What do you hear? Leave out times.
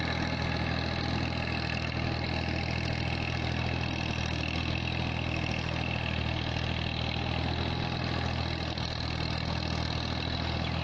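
Massey Ferguson 240 tractor's three-cylinder diesel engine running steadily as it pulls a tine cultivator through flooded paddy mud.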